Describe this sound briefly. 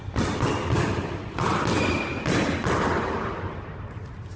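Boxing gloves smacking into focus mitts in a quick run of about seven sharp hits, each with an echo off the squash court walls. Quieter foot shuffling comes before and after.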